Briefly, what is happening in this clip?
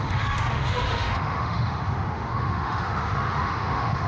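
Indoor volleyball match sound in a large hall: steady crowd and player chatter with sharp ball contacts and sneaker squeaks on the court.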